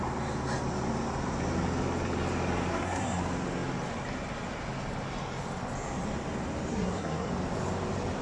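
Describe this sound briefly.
Steady road and engine noise of a car travelling at freeway speed, heard from inside the car, with a low engine hum.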